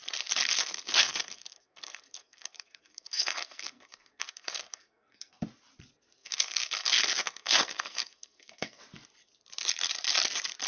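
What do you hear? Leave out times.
Foil wrappers of Panini Contenders basketball card packs being torn open and crinkled by hand.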